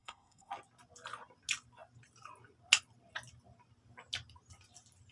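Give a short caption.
Chewing and biting fried chicken: an irregular run of quiet, sharp mouth clicks and smacks.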